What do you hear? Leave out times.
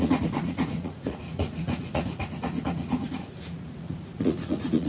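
Coloured pencil shading on paper in rapid back-and-forth strokes, a faint steady scratching.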